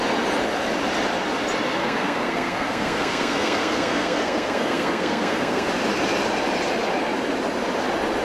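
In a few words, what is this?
freight train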